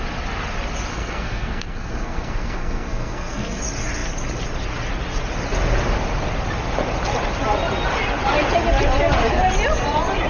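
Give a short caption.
Outdoor town ambience.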